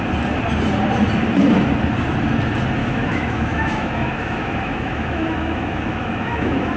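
Steady low rumble of a moving vehicle, heard from inside, with one sharp knock about one and a half seconds in.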